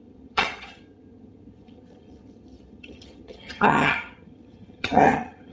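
A sharp clack about half a second in, then three short, loud, wordless vocal outbursts, yelps or squeals from the women.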